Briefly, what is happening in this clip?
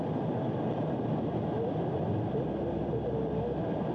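Steady, unbroken rumbling noise with no pauses.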